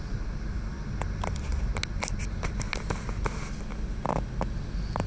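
A double-stack container train rolling slowly past, heard from inside a car: a steady low rumble with scattered clicks and two louder metallic clanks near the end.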